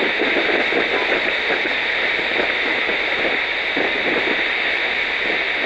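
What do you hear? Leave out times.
Navy fast attack boat underway at speed.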